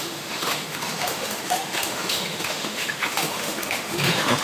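Domestic pig eating dead chicks: faint wet smacking and crunching, with irregular small clicks as it chews.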